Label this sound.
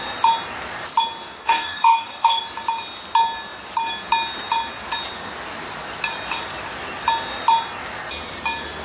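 cowbell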